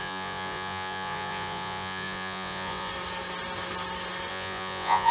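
Electric mixer with a whisk attachment running steadily, whipping a chilled shea-and-coconut butter blend into fluffy body butter. Its motor whine shifts to a lower pitch about halfway through.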